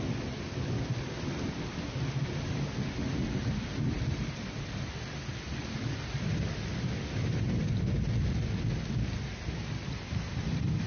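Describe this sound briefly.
Downpour of rain hissing steadily.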